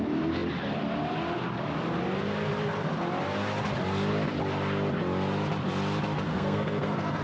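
Lexus sedan drifting in circles, its engine held at high revs that rise and fall as the rear tyres spin and squeal on the asphalt.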